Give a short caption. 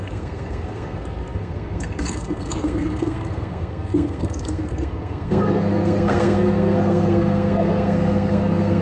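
Rinse water poured from a bowl of rice splashing and dripping into a stainless steel sink drain.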